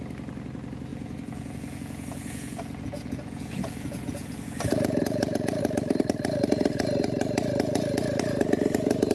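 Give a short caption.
Stihl 070 two-stroke chainsaw engine running at a steady idle.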